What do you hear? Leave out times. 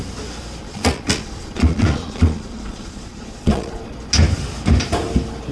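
Irregular knocks and clunks, about a dozen, as things are bumped and handled against a refrigerator during cleaning.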